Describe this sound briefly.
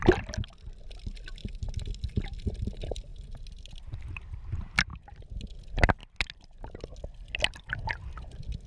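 Underwater water movement heard through a diving camera, a low rushing broken by irregular sharp clicks and knocks.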